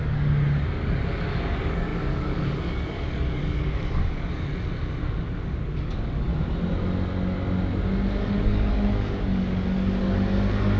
昶玖門市, Gushan Dist., Kaohsiung City - Late night street
Late night street, Traffic sound